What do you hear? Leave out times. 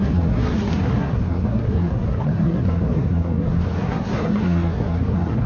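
A steady low drone with a slight pulse, over a light haze of outdoor noise.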